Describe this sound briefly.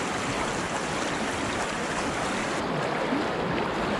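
River current rushing and splashing around a kayak.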